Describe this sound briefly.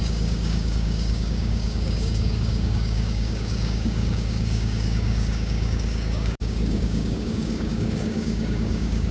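Fishing boat's diesel engine running steadily at cruising speed, a loud constant drone.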